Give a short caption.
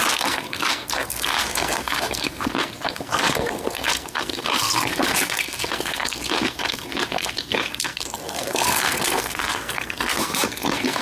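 Close-miked chewing and biting of fried breaded boneless chicken wings by two people: many irregular crisp crunches and clicks that go on without a break.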